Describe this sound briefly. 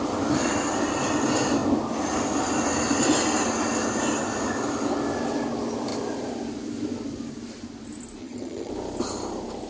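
Running noise heard from inside a moving vehicle's cabin.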